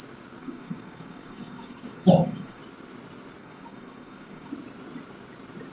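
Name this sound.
cricket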